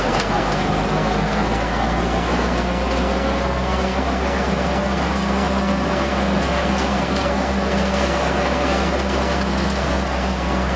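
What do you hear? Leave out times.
Vintage military Jeep engine running as it drives along.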